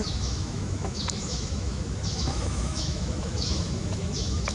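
Insects calling in a pulsing high buzz that repeats roughly every two-thirds of a second, over a steady low rumble. A brief falling squeak sounds right at the start, and two sharp clicks come about a second in and near the end.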